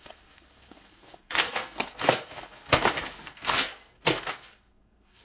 Papers falling entire files faling from a table. news papers falling on the floor